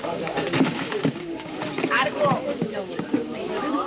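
Chatter of several people talking at once, in short overlapping snatches, with a sharp knock just under a second in.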